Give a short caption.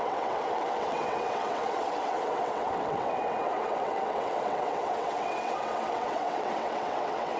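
Kintetsu limited express train running through an underground station platform without stopping: a steady, loud rush of wheels on rail with some clatter and brief faint squeals, echoing in the enclosed station.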